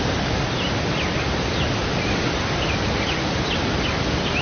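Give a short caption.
Waterfall's steady rush of falling water, with short high bird chirps scattered over it throughout.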